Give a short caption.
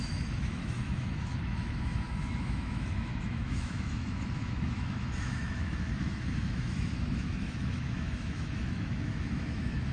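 Double-stack container freight train rolling past: a loud, steady low rumble of wheels on rail.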